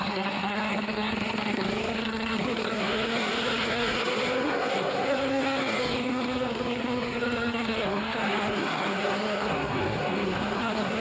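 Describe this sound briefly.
Motors and propellers of an FPV tricopter heard from its onboard camera: a steady, loud buzzing whine whose pitch rises and falls as the throttle changes.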